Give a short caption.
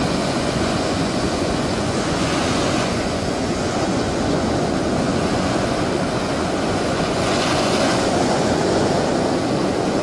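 Small Gulf of Mexico waves breaking on a sandy beach: a steady wash of surf.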